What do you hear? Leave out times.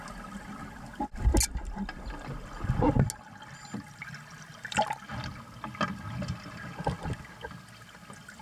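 Seawater sloshing and bubbling around a camera at the surface.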